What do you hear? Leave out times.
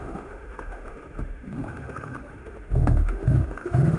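A hooked speckled trout splashing and thrashing at the surface beside a kayak as it is played to the landing net.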